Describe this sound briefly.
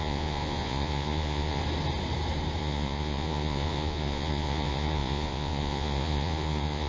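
Steady drone of a Cessna 172's piston engine and propeller in flight, heard inside the cabin.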